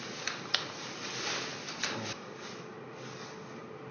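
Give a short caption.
Clear plastic food-box lids crackling and clicking under gloved hands as sticker labels are pressed onto them.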